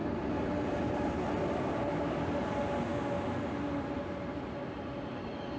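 SRT high-speed train arriving alongside the platform and slowing: a loud, steady rush of wheels and air with a steady hum over it, easing a little near the end.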